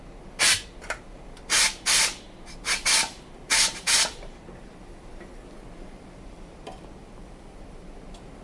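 A sharp click, then about seven short hissing spray blasts in quick pairs, aimed into the fuel line of a Subaru SP170 pressure-washer engine to clear a fuel flow that only drips.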